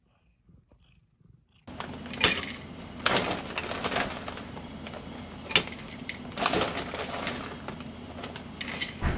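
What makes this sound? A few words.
cat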